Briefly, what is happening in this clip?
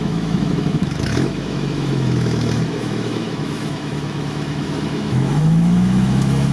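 Off-road vehicle engine running steadily under load while being recovered from swamp mud. It drops back briefly.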